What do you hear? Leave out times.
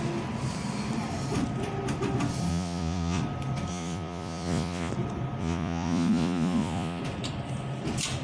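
Drink vending machine dispensing after a keypad selection: a short beep.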